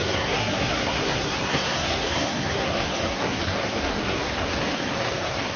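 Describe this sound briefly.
Waterfall pouring steadily: an even, continuous rush of falling water with no change in level.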